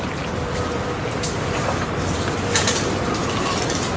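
Footsteps on a muddy mangrove trail and through leaf litter, with a few sharp crackles of twigs or leaves underfoot about one and a half seconds in and again near three seconds.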